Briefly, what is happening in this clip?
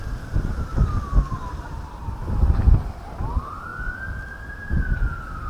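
A siren wailing.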